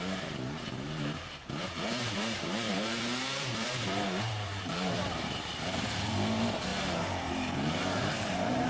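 Enduro motorcycle engines, more than one, revving in short repeated bursts with the pitch rising and falling as the bikes work over rocks; louder from about one and a half seconds in.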